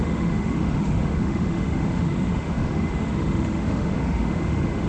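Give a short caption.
A steady, loud roar of running machinery that does not change.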